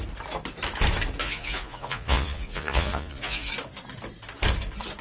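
Wooden hand loom being worked: the treadles and beater knock and clatter, a heavy wooden knock every second or so.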